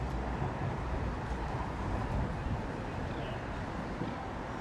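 Steady rumble of road traffic, even and unbroken.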